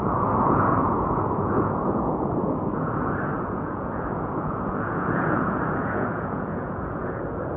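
DJI Phantom 1 quadcopter's motors and propellers, a muffled steady whir that swells and eases a little as it flies.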